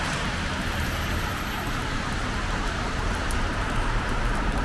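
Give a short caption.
Street traffic on wet asphalt.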